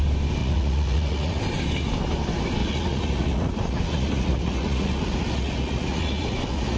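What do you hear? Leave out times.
An Indian Railways electric locomotive passes at speed hauling a Humsafar Express.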